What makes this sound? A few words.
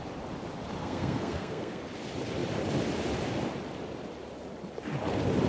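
waves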